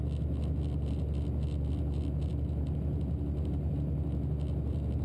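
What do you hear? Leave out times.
Xenon IV gyroplane's engine and rotor running steadily, heard inside the enclosed cockpit.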